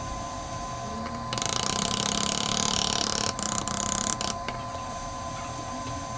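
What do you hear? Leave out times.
Hobby-knife blade scraping adhesive residue off an iPhone XS Max's back glass.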